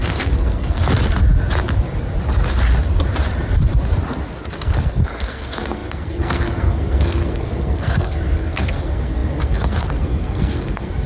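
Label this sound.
footsteps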